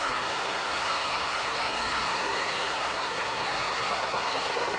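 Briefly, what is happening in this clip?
Freight train hauled by an EF65 electric locomotive rolling past, its tank cars and container wagons clattering steadily over the rail joints.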